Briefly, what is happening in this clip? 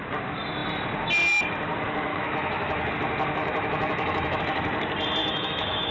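Busy street traffic of CNG auto-rickshaws and motorcycles: small engines running.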